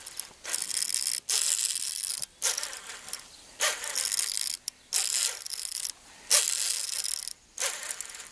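Baitcasting reel's drag and gears buzzing in about eight short runs, each under a second with brief gaps, as a hooked fish pulls line against the reel.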